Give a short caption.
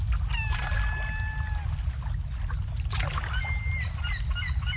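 Harbour water lapping and splashing against moored boats over a steady low rumble.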